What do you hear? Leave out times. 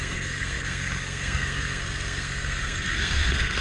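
Motorcycle engine running while under way, with wind noise.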